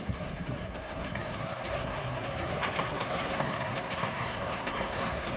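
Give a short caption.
John Deere 6110 tractor's diesel engine running steadily while the International Harvester 440 small square baler it tows works, baling straw.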